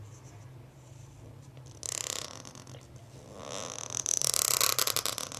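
Pen nib scratching across paper in two strokes, a short one about one and a half seconds in and a longer, scratchier one from about three and a half seconds in until near the end, over a faint steady low hum.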